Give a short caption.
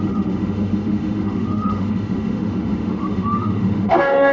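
HO scale model diesel locomotives' sound system: a diesel engine running steadily along with wheel and track noise.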